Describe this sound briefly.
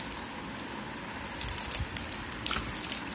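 Plastic jewellery packets and a cardboard box being handled: scattered light crinkles and ticks over a steady background hiss.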